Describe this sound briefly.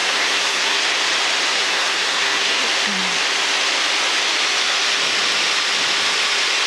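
Light aircraft in flight on its landing approach: a loud, steady rush of airflow, with the engine and propeller holding one constant note underneath.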